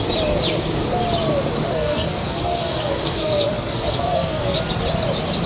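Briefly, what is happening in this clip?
Kawasaki 500 two-stroke triple with expansion-chamber exhausts heard at a distance: its engine note falls and fades as the bike rides away.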